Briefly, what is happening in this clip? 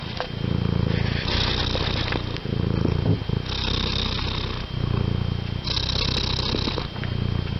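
A tabby cat purring softly.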